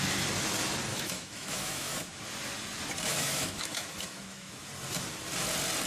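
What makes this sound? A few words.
sewing machine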